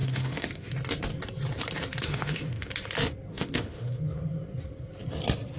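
Foil wrapper of a Pokémon card booster pack crinkling and tearing as it is cut and pulled open, with irregular sharp crackles.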